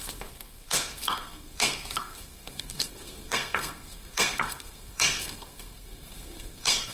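Sharp metallic snaps, about a dozen at irregular intervals, from a rust-seized idle adjusting screw cracking loose in its threads as a screwdriver turns it out of a Farmall M carburetor body.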